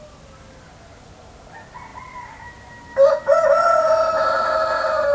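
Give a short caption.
Roosters crowing.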